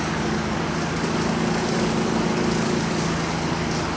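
Steady low motor or engine hum with a few held tones, running evenly throughout.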